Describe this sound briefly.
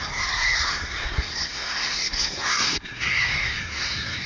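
A flock of gulls calling, many short squawks overlapping one another without a break.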